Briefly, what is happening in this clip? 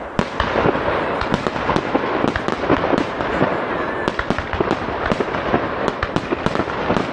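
Fireworks display.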